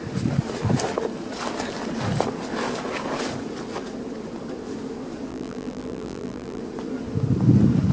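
Honeybees buzzing steadily around nearby hives, with a few faint rustles and clicks in the first half.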